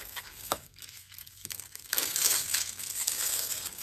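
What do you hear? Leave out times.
Crinkling and rustling of a diamond painting canvas as it is unrolled from its paper wrapping and its clear plastic cover film is peeled back from the sticky adhesive.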